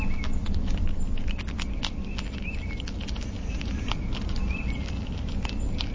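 Grey squirrel gnawing and cracking a peanut close to the microphone: quick, irregular clicks and crunches. A thin high chirp repeats three times, over a steady low rumble.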